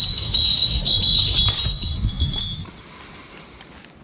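A falconry bell on a Harris hawk ringing in a high, steady tone as the hawk lands, with a low wind rumble on the microphone; both stop about three seconds in.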